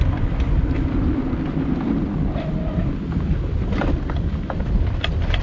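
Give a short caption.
High-speed mobility scooter riding along a paved road: a steady low rumble of motor and tyres, with scattered clicks and rattles from bumps.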